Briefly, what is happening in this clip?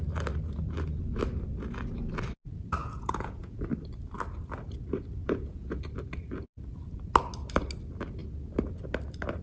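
Lumps of chalk being bitten and chewed close to the microphone.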